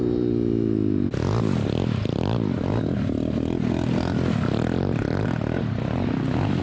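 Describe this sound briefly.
Pit bike engines running.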